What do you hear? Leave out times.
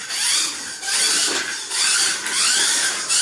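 Kyosho Mini-Z electric RC car driving laps: its small electric motor whines, rising and falling in pitch as the throttle is worked, with frequent clicks and taps throughout.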